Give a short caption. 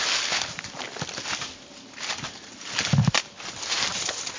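Footsteps crunching and rustling through dry fallen leaves, in uneven bursts.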